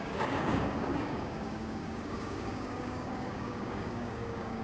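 Caterpillar 992G wheel loader's diesel engine running steadily while the loader tips its bucket of earth into a dump truck. A louder rush of noise, the load falling into the truck bed, peaks about half a second in.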